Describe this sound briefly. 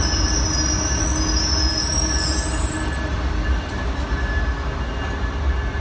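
Amtrak passenger train rolling slowly past on diesel locomotives, a steady rumble with a thin, steady squeal from the wheels. It grows gradually quieter as the locomotives move off and the passenger cars follow.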